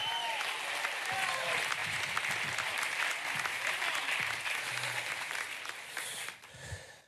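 Church congregation applauding, with a few shouts near the start; the applause dies away about six and a half seconds in.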